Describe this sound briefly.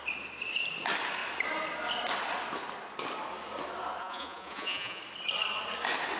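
Badminton doubles rally in a large hall.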